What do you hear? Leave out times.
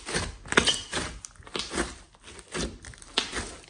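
Hands squeezing, stretching and folding a thick glossy slime mixed with clay: irregular sticky squishes, crackles and snapping pops in bursts, with a few short pauses.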